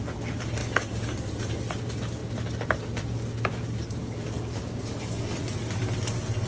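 A kitchen knife cutting red chillies on a plastic cutting board, heard as a few scattered sharp knocks over a steady low hum.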